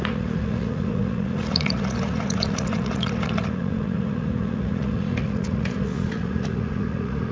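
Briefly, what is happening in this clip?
Prototype 'Cicada' fishing lure running in a bucket of water: its 8×16 mm coreless DC motor hums steadily while the spinning wing blades churn and slap the surface.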